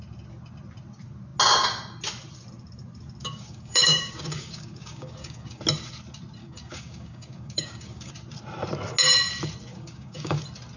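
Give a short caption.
Salad servers knocking and clinking against a glass mixing bowl as a salad is tossed.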